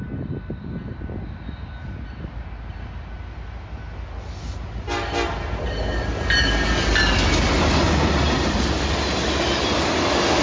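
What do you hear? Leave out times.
Freight train approaching and passing close by, led by an EMD GP38-2 diesel.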